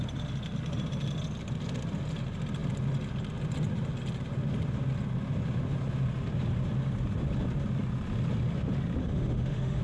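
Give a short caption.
Engine of a Kartar knotter, a farm machine, running steadily under load with an even, unchanging hum.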